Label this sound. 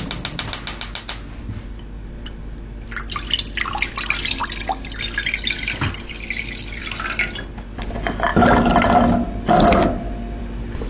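pouring water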